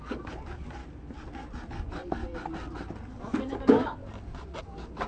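Knife blade cutting and scraping through the rubber sole of a flip-flop: a run of small scratchy clicks, with a louder, short pitched sound about four seconds in.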